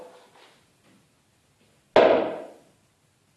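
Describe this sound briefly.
Kitchen things set down on a wooden tabletop.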